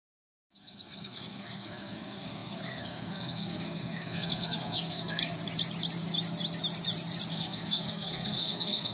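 Birds chirping over a high, fast insect trill. It starts about half a second in and cuts off abruptly near the end.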